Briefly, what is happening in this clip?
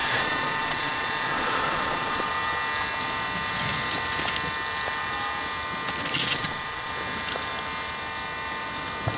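Steady electrical hum with several fixed high whining tones, and a few faint rustles and a soft click over it.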